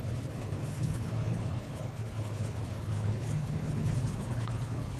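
Felt-tip marker writing on paper, a faint scratching of strokes over a steady low hum.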